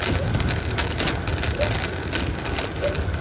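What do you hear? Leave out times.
Motorcycle engine running steadily while riding, mixed with wind on the microphone.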